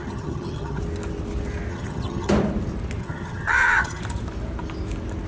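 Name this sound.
crow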